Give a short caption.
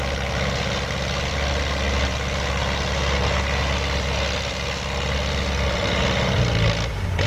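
Antique farm tractor engine pulling a weight-transfer sled under load, running steadily at an even pitch.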